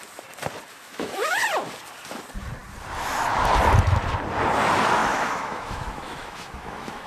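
Footsteps crunching in snow, then a car passing on the road: its tyre and engine noise swells over about a second, holds, and fades away over the next few seconds.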